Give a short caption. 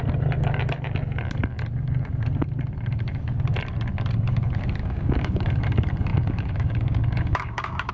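Marbles rolling down carved wooden zigzag tracks with a steady low rumble.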